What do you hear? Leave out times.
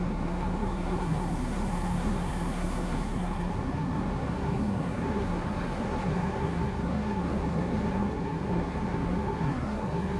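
Transbus Trident double-decker's Cummins ISCe diesel and Voith automatic gearbox running at a steady pace, heard from inside the passenger saloon: an even engine drone with a constant whine through it and no change of gear or revs.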